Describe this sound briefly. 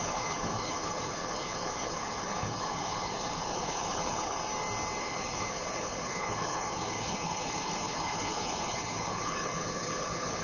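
Handheld electric hot-air gun blowing steadily: an even fan rush with a faint steady whine, drying fresh paint on a badminton racket's frame and strings.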